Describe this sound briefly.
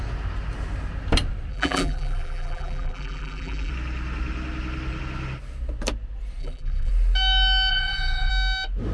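Cat 330 excavator's diesel engine running.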